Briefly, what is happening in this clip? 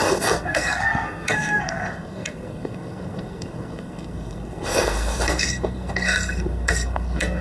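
Metal fork scraping and clinking against a ceramic plate in short bursts as the last noodles are gathered.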